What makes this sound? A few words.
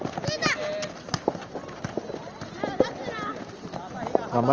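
soccer game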